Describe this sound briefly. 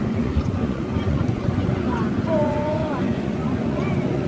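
Outdoor waterfront ambience.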